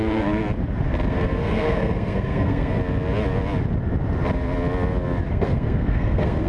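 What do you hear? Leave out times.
Motocross dirt bike engine revving hard as the bike is ridden around a dirt track, heard from the rider's helmet.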